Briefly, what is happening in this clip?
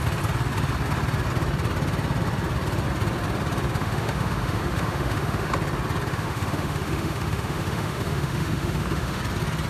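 Motorized sugar cane juice press running steadily with a low hum as cane stalks are fed through its rollers.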